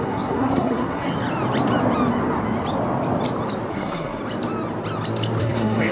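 A dog chewing a squeaky rubber ball, the toy giving short, repeated high squeaks.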